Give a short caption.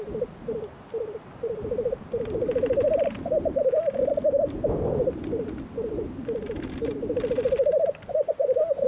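Male black grouse rookooing at a spring lek, their courtship display.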